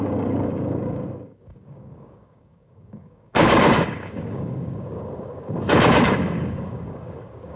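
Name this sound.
gunfire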